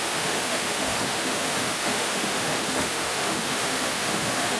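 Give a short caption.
Steady, unbroken rush of falling water, with a waterfall's constant hiss.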